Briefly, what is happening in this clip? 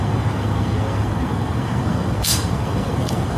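Champagne cork being eased out of the bottle by hand, opened slowly rather than popped: a quiet stretch of twisting.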